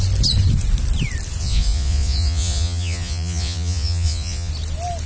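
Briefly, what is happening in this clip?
A mixed flock of small seed-eating birds, red-cowled cardinals among them, calling while they feed on the ground.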